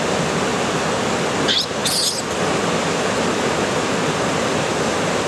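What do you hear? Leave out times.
Steady outdoor rushing noise that changes level at each cut.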